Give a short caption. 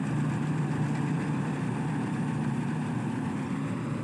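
Rice combine harvester's diesel engine running steadily under load as it harvests, a constant deep hum with its threshing machinery turning.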